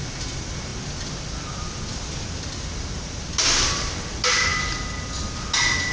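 Three sharp metallic clanks of gym weights in the second half, each leaving a short ringing tone that fades, over steady gym background noise.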